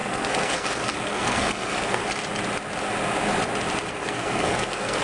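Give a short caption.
Dry spaghetti being pushed into a stainless steel pot of boiling water, the stiff strands giving scattered clicks and crackles against each other and the pot, over the steady hiss of the boiling water.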